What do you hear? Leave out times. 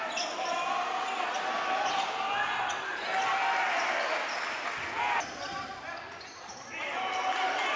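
Live basketball game sound in a gym: indistinct shouts and chatter from players and spectators, with a basketball bouncing on the hardwood floor.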